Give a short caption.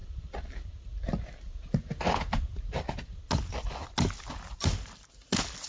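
A string of irregular knocks and clicks over a low rumble.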